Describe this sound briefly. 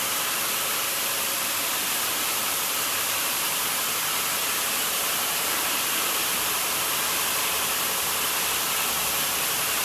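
Mark VII Merchandiser in-bay automatic car wash running mid-cycle: a steady hiss of water or soap spray against the car over the machine's running noise.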